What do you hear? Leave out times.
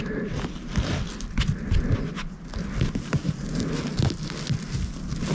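Dry spruce needles and small twigs rustling and crackling as a hand brushes through the forest litter around a mushroom, with scattered sharp snaps.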